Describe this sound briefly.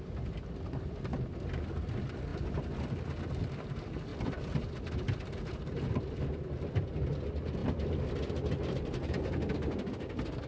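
Automatic soft-cloth car wash heard from inside the car's cabin: water spray and cloth wash strips hitting the roof and windows, a steady noise with a deep rumble that starts suddenly.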